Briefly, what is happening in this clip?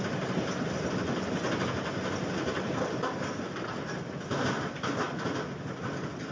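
Mobile iron-ore crushing and screening plant running, its vibrating screen and conveyors giving a dense, steady rattling clatter of rock.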